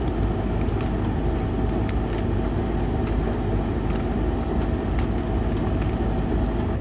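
A plastic Rubik's cube clicking irregularly as its layers are twisted by hand, over a steady background hum that drops away near the end.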